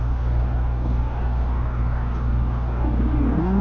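Steady low electrical hum with hiss on the recording. About three seconds in comes a brief low sound that rises and then falls, like a coo.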